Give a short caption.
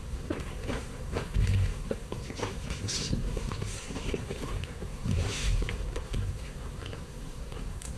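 A person chewing mouthfuls of chicken pot pie with flaky crust: soft wet chewing with many small clicks, and a fork scooping in the foil pie tin.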